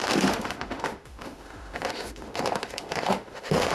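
Plastic moisture barrier sheet being pulled off the inside of a truck door, crinkling and crackling irregularly, with louder rustles about half a second in and again near the end.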